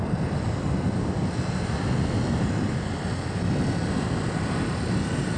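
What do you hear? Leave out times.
Steady outdoor rumble of wind buffeting the microphone, with a faint steady high whine. The noise shifts abruptly a few times as the shot changes.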